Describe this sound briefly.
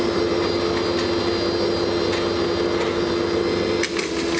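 Pulverizer (masala grinder) of a C-707 combined mini rice mill running with a steady hum while grinding hard dried turmeric pieces, which crack and crunch against the grinder as they are fed in.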